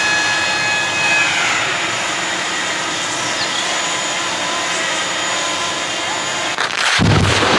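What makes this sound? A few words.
rock blast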